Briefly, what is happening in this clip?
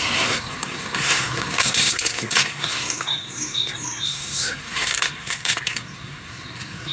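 A zippered fabric cooking-utensil case being handled and opened.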